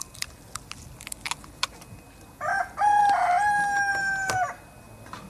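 A rooster crows once: a call of about two seconds with a short opening and then a long held note that falls slightly at the end. A few sharp clicks come before it.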